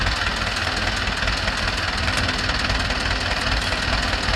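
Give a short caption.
Tractor engine running steadily with a rapid low throb, powering a round-bale wrapper as it turns a bale and wraps it in film.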